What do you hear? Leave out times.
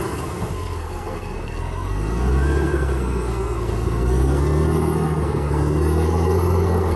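CAT D7R crawler bulldozer's diesel engine working under load as the blade pushes into earth and brush.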